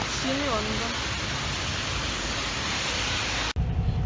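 Steady loud rushing noise, with a person's voice heard briefly about half a second in. Just before the end it cuts abruptly to the low rumble of a car heard from inside the cabin.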